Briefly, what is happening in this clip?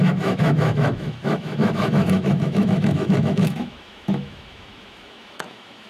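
Handsaw cutting through wooden form stakes in quick, steady back-and-forth strokes. The sawing comes in several runs with short pauses between them.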